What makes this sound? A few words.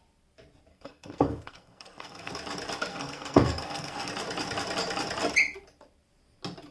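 sewing machine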